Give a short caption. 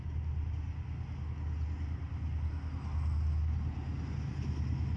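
Diesel locomotive of a container freight train approaching.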